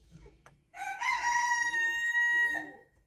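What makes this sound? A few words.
rooster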